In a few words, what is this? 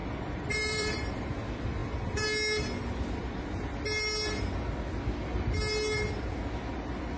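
alarm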